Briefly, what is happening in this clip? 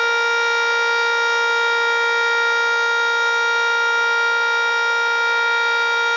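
GCS Model 5 eight-port siren sounding its noon test.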